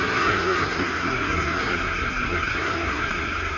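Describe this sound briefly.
Off-road vehicle's engine under way, over a steady rushing noise.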